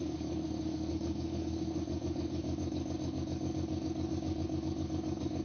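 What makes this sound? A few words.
tractor engine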